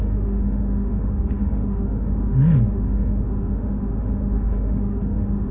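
A steady low hum with a rumble beneath it, and a short pitched vocal 'mm' from a person, rising then falling, about two and a half seconds in.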